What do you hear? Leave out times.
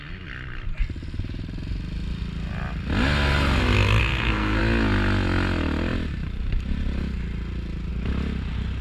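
Motocross bike engine ridden hard, heard from the rider's helmet camera.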